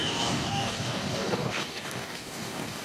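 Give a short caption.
Jet airliner's high-bypass turbofan engines roaring at takeoff power as it climbs overhead.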